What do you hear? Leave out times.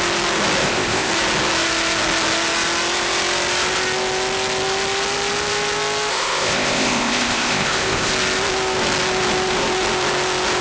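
Vintage Mustang race car's V8 engine, heard from the cockpit, running hard under race load.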